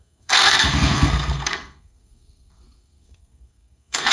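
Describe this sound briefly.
Small engine of a Chinese four-wheeler (ATV) cranking in five separate start attempts.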